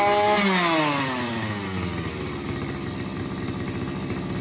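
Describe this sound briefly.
Two-stroke engine of a G543 (Husqvarna 543-type) brush cutter with a 41 mm bore, just pull-started and running.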